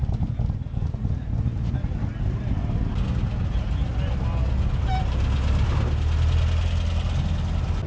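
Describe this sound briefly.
Mustang GT's 5.0 V8 accelerating hard away.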